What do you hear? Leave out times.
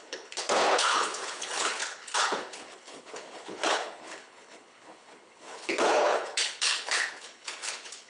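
Large cardboard TV carton being worked apart by hand.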